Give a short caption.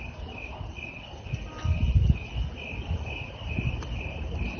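Crickets chirping steadily in a fast, even pulse.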